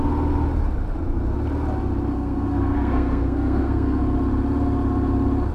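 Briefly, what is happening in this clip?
BMW motorcycle engine running at low speed under light throttle, heard from the rider's seat.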